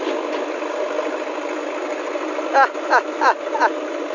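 Diesel engines of a JCB 3DX backhoe loader and a tractor running steadily. About three seconds in, four short calls falling in pitch sound in quick succession, louder than the engines.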